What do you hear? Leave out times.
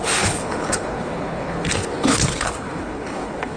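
Cardboard boxes of trading cards being handled and set down on a tabletop: scattered knocks and short scraping rustles.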